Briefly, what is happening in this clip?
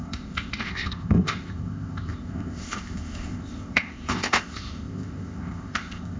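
Scattered light metallic clicks and clinks of a thread tap and adjustable wrench being worked out of a freshly tapped hole in the car's oil pan.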